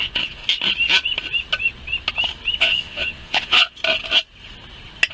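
Cat food being knocked and smashed out of a metal tin into a bait bucket: a series of sharp knocks, with a run of about ten quick high squeaks in the first half.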